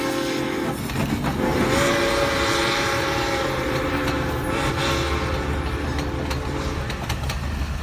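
A steam locomotive whistle trails off in the first second. Then a train of passenger coaches rolls past with a steady rumble and clicks from wheels on the rail joints.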